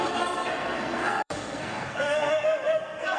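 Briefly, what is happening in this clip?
Basketball game sounds in a gymnasium: a ball bouncing on the court and players and coaches calling out, echoing in the large hall.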